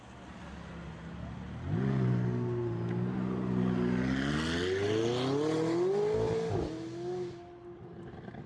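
McLaren supercar accelerating hard. The engine note climbs steadily for about five seconds, drops suddenly near the end, then carries on at a steadier, lower note.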